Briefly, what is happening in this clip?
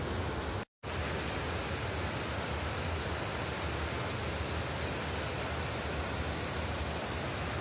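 Water rushing steadily over a concrete weir, loud white water.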